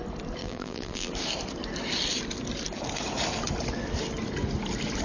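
Shallow water lapping and splashing against shoreline rocks over a steady low rumble, with two light clicks a little past the middle.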